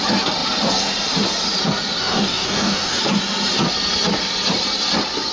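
Steam locomotive: a loud, steady hiss of steam with a regular beat about twice a second.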